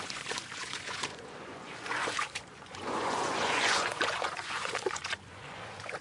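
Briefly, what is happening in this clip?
A grainy red dirt block crumbled by hand into a tub of muddy water: crumbling grit with trickling, dripping and sloshing water. Later the hands squish and mash the soaked dirt in the water.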